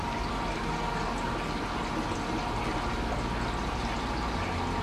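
Hydroponic system's water circulating: a steady trickle and splash of water running through the system, with a faint steady hum from the pump.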